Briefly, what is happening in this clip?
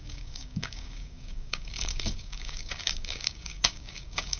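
Freshly borax-activated glue slime being stretched and kneaded by hand, giving a dense run of small sticky pops and crackles.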